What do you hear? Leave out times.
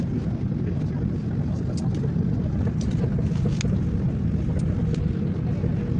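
Heavy low rumble of a train heard from inside the passenger car.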